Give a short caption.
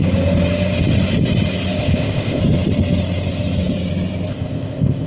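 Kubota combine harvester's diesel engine running steadily as it cuts rice, a wavering high whine riding over the engine hum.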